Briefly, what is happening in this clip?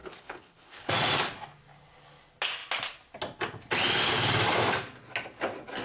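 Cordless drill-driver running hinge screws on the refrigerator's door hinges, in about five short runs.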